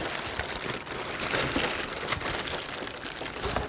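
Packaging rustling and crinkling as a water ionizer in a plastic bag is slid out of its cardboard box, with many small crackles and scrapes.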